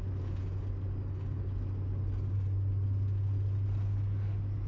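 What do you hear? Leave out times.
Steady low drone of a car's engine and tyres on a tarmac highway, heard from inside the cabin while cruising.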